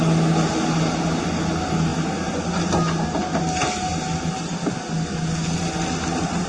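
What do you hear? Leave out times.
RC hydraulic excavator (scale CAT 336) running its hydraulic pump: a steady pitched hum that swells and eases as the arm digs, lifts and swings.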